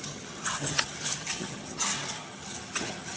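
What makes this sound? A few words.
footsteps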